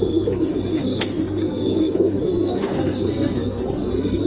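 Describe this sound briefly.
Domestic pigeons cooing in a steady low chorus, with short high chirps repeating above it and a few sharp clicks.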